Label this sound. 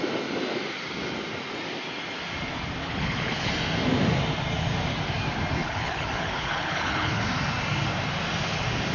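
jet engine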